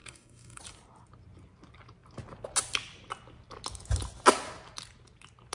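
Close-up eating of a sauced chicken piece: chewing with irregular sharp crackles and mouth clicks, sparse at first and busiest from about two and a half to five seconds in.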